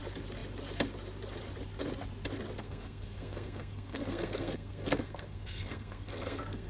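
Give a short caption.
Computerized electric sewing machine stitching through fabric: a low motor hum under a quick, even run of needle strokes, with cloth rustling as hands guide the fabric.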